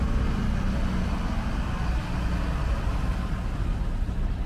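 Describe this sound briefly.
Truck engines idling, a steady low rumble.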